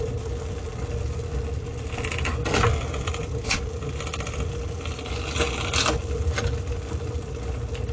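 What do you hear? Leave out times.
Bicycle chain turning on the chainrings while a Shimano Dura-Ace AX front derailleur is shifted back and forth by its down-tube lever: a steady running whir, short rasping stretches as the chain is pushed across, and sharp clicks and clunks several times as it drops onto a ring.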